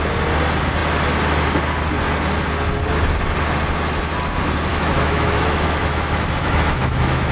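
Diesel engine of a concrete mixer truck running steadily, giving a constant low drone.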